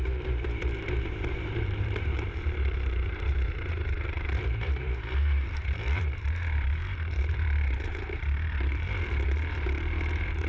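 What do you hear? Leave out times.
Enduro motorcycle engine running under throttle as the bike is ridden over rough field tracks.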